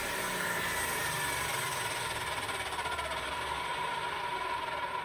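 A 12-amp Skilsaw circular saw running at full speed with no cut, a loud steady motor whine. It is powered from a 2000 W inverter and has started on a second trigger squeeze without tripping the inverter's overload.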